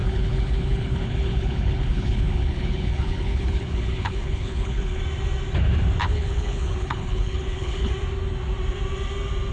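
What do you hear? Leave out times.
Small camera quadcopter drone flying low nearby, its propellers giving a steady, slightly wavering hum.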